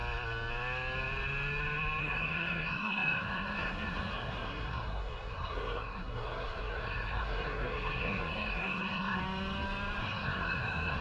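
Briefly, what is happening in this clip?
Parilla SS20 two-stroke kart engine at racing speed, heard close up from the kart.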